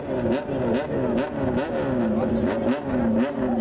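Straight-piped motorcycle engine blipped in a rhythmic 'call': quick throttle stabs, about two to three a second, each jumping up in pitch and falling back, played as a tune. It settles to a steady idle near the end.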